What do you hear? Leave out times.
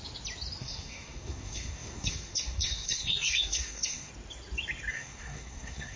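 Small birds chirping and twittering, with several fast runs of repeated chirps.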